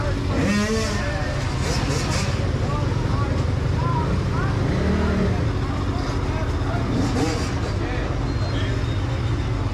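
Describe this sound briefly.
Dirt bike engines running among a group of bikes.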